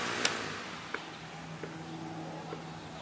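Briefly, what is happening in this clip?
12-inch Aloha Breeze oscillating table fan running.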